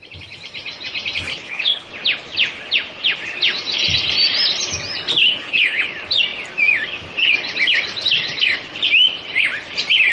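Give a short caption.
Birdsong: many quick, repeated chirps and short trills, dense and continuous.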